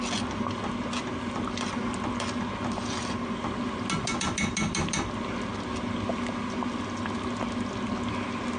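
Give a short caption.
A pot of chicken porridge simmering, with a steady hum underneath and occasional single clicks of a metal utensil.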